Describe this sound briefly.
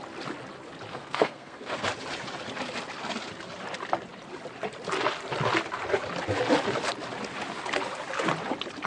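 River water lapping and splashing irregularly against a concrete embankment and rocks.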